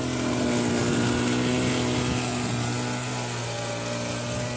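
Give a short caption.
Petrol hedge trimmer engine running at high speed while cutting.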